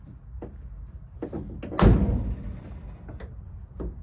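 The steel cab door of a 1952 Willys truck swung shut with one loud slam about two seconds in. A few lighter knocks come before and after it.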